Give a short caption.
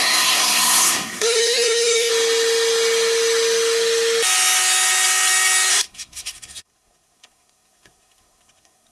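A small bench band saw runs and cuts a pale wooden block.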